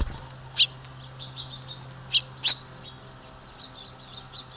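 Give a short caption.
Small songbirds chirping and twittering in frequent short bursts at a seed feeder.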